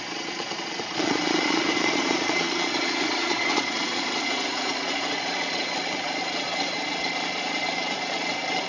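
1975 Bultaco Sherpa T 350's single-cylinder two-stroke engine running on its stand. About one and a half seconds in it gets louder for a couple of seconds, then settles to a steady run.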